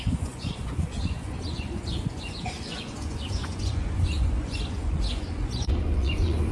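Songbird chirping over and over: short, high notes that slide downward, about two to three a second. A low rumble underneath grows louder over the last second or so.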